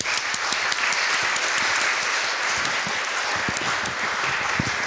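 Audience applauding: dense, steady clapping, with a low thump near the end.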